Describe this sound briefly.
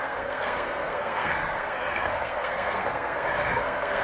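Container wagons of a long intermodal freight train rolling past at speed: a steady loud rumble of steel wheels on rail, with a regular clickety-clack as the wheelsets pass over the rail joints.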